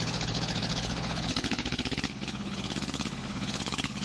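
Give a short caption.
Mitsubishi MT372 compact tractor's diesel engine running steadily while the tractor is driven.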